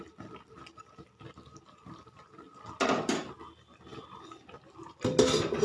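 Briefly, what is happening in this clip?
Metal spatula scraping and knocking against a steel kadai while stirring, with a few separate clanks.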